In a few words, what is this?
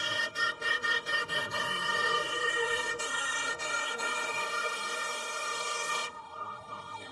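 vehicle horn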